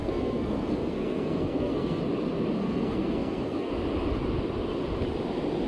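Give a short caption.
Wind buffeting the microphone over breaking surf, a steady rumbling noise.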